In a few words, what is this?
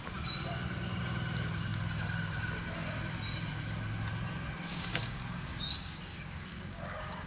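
bird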